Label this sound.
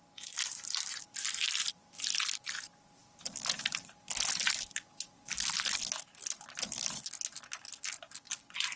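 plastic film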